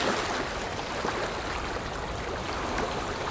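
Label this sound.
running water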